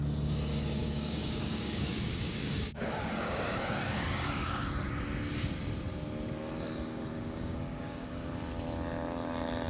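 Turbine engines of radio-controlled model jets running at low power on the ground: a steady rushing hiss with a high-pitched whine. The sound changes abruptly about two and a half seconds in, and after that the whine slowly falls in pitch.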